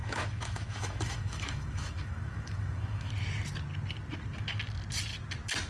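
Close-up eating sounds: chewing a mouthful of chow mein, with scattered clicks and scrapes of a plastic fork in a foam takeout box. A sharp click near the end is the loudest. A steady low hum sits underneath.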